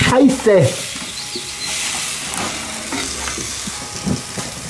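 Steady sizzling hiss of pizza toppings that slid off the peel cooking on the hot pizza stone of a Steak Burner XL, with a few faint scrapes.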